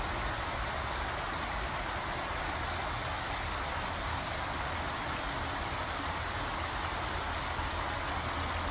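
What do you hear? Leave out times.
Shallow creek water rushing over stones in a steady, even wash, with a low rumble underneath.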